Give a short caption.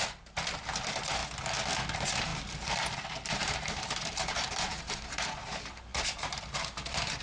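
Aluminum foil crinkling as hands fold, press and crimp it into a box shape: a rapid run of crackles with a few louder crunches.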